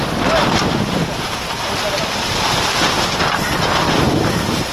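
Wind buffeting the microphone, with water rushing along the hull of a J24 sailboat under way.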